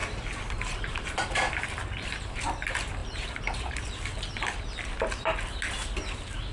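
A hand tossing a wet salad of shredded grapefruit and raw shrimp in a plastic bowl: irregular soft squishes and light clicks.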